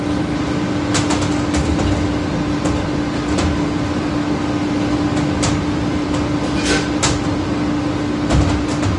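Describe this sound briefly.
Steady electrical hum and running noise of commercial fast-food kitchen equipment, with scattered clicks and clatter of kitchen work.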